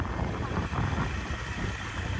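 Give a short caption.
Motorbike riding along a road: steady engine hum and road noise mixed with wind on the microphone.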